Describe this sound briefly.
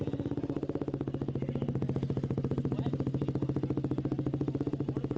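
TVS Apache RR 310 motorcycle's single-cylinder engine revved hard and held at steady revs during a burnout, with its rear tyre spinning on the asphalt.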